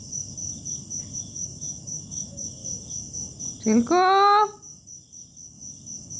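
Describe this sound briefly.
Crickets chirping: a steady, fast-pulsing high trill that carries on without a break.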